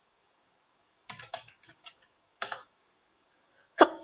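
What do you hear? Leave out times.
Computer keyboard keystrokes, a few scattered clicks.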